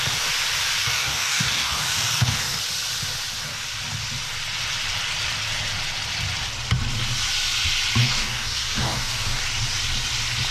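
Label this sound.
frying meat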